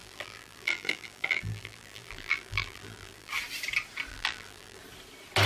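Plastic parts of a Shark upright vacuum cleaner being handled: a string of short clicks and knocks as the hose and nozzle are pulled out and fitted. Near the end a loud steady noise with a low hum cuts in suddenly.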